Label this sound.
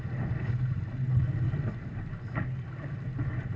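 sailboat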